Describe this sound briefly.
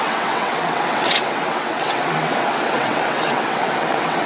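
Steady rush of surf breaking on a sandy beach, with a few short, sharp clicks scattered through it.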